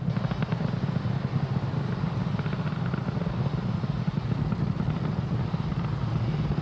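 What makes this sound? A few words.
rocket engine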